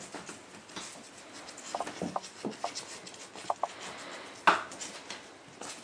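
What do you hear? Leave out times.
Month-old puppies' claws scratching and scrabbling on a cardboard box wall and a wooden floor: scattered small scratches and taps.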